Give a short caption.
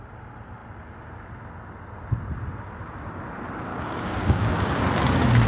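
A van drives past on the road.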